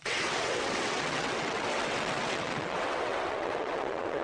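Truck-mounted multiple launcher firing a salvo of rocket-boosted 250 kg aerial bombs: a sudden blast about a quarter second in, then a continuous loud rush of rocket motors.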